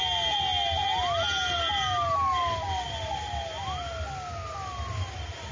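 Siren sounds: one repeating a quick falling chirp about two to three times a second, the other rising sharply then falling slowly in a long wail every couple of seconds, over a low rumble.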